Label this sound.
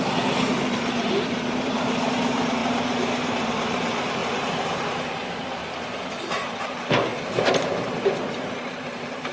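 snowplow truck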